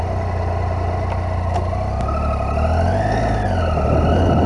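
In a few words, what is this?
motorcycle engine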